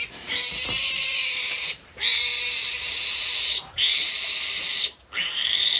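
Piglet squealing while held and restrained in the hand: a string of loud, high-pitched screams, each a second or so long with brief breaks between them.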